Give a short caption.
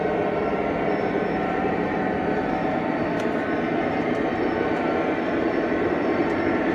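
O gauge model diesel locomotive with coal hoppers running on track, a steady mechanical whir and rumble of its motor and wheels that grows gradually louder as it approaches.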